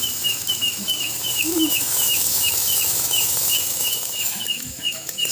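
A steady run of short, high chirps, about three a second, from a calling insect, over a faint hiss.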